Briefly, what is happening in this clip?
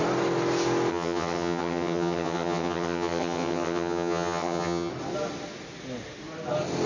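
Industrial machinery running with a steady hum of several held tones.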